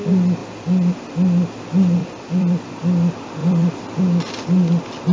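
Great gray owl giving a long, evenly spaced series of deep hoots, about two a second, eleven or so in a row. Fainter, higher rising-and-falling calls sound over the first of them.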